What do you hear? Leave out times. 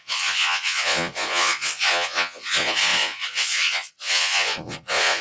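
Inflated 260 latex modelling balloons being twisted and rubbed together in the hands, a dense run of rubbing squeaks.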